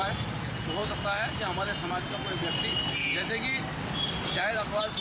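Voices talking over a steady rumble of street traffic, with a few short high tones sounding through it.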